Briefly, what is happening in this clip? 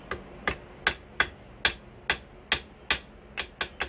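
Small ball-peen hammer tapping on a metal tube held against an outboard lower unit's water pump plate.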